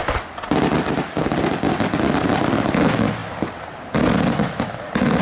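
Daylight fireworks show: aerial shells bursting in a dense, rapid barrage of bangs and crackling. The barrage comes in loud waves that break off for a moment and start again several times.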